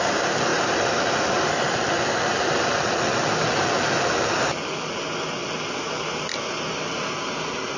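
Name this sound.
blowtorch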